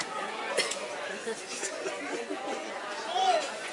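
Indistinct chatter of several overlapping voices in a diner dining room, with a couple of light clicks.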